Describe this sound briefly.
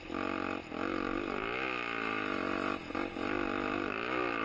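Honda XL 125 R's single-cylinder four-stroke engine being ridden hard off-road.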